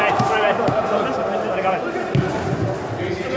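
A football kicked on artificial turf, one sharp thud about two seconds in, echoing in a large indoor sports hall, amid players' distant shouts and calls.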